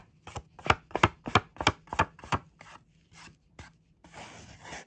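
Small ink pad dabbed against the edges of a square cardboard die-cut: a run of sharp taps, about three a second, that grows fainter after about two and a half seconds, then a short rubbing swipe near the end.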